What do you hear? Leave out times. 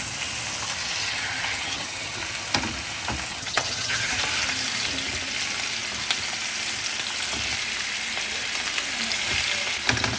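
Chicken sizzling in hot oil in a frying pan, skin side down, with scattered sharp pops of spattering fat.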